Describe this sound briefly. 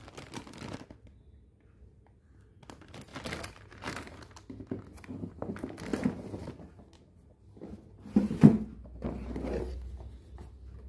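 Unboxing sounds: a plastic anti-static bag crinkling and cardboard box packaging being handled, in irregular rustling bursts with a few sharp knocks.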